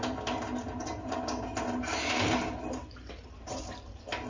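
Water running from an alkaline water ionizer's outlet into a glass while the machine hums steadily. It is dispensing its acidic dish-washing water. The hum drops out for about half a second near the end, then returns.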